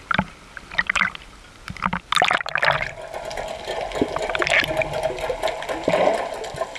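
Seawater splashing and sloshing against a GoPro held at the surface, then a loud splash as the camera goes under about two and a half seconds in. After that, a steady, muffled hum of the sea heard underwater through the camera housing.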